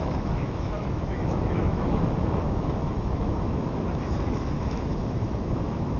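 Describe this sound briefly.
Wind buffeting the microphone on a moving chairlift chair, a steady low rumble with no distinct mechanical beat.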